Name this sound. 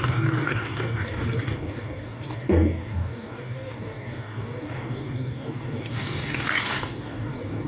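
pouring water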